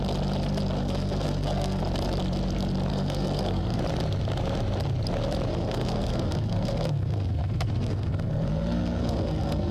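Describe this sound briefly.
ATV engine running at a steady throttle as the quad fords a creek.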